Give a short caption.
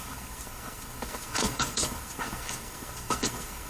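Scattered faint clicks and light taps, like small objects being handled on a desk.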